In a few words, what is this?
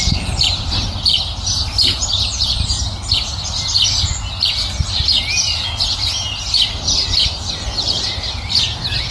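birds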